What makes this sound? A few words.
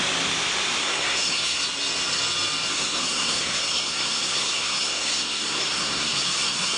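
circular saw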